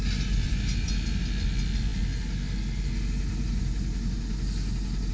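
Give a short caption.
Massey Ferguson 7720 tractor running steadily while its Monosem NG 4 Plus 12-row planter folds its wings up, with a few brief rattles from the moving frame.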